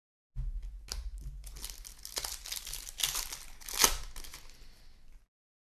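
Foil trading-card pack wrapper being torn open and crinkled by hand, a run of crackling with a sharp loudest rip about four seconds in. It starts about half a second in and cuts off suddenly about a second before the end.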